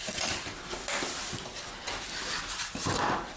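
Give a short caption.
Handling noise from unpacking a laptop: the white protective wrapping and cardboard box rustling, with irregular taps and knocks as the laptop is lifted out of its cardboard inserts.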